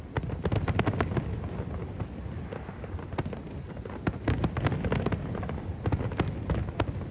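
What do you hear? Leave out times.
Aerial firework shells bursting in rapid, overlapping succession, a continuous barrage of sharp reports over a deep rumble.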